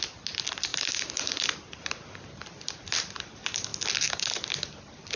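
Foil Pokémon booster pack wrapper crinkling in hand in several bursts of crackle, with one sharp snap a little past halfway.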